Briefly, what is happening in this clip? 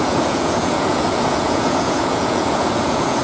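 River water pouring over a small concrete weir: a steady rushing noise.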